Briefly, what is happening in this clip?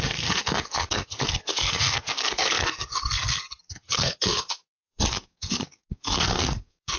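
Harsh crackling, scraping noise that keeps cutting out abruptly to silence and back in, many times over.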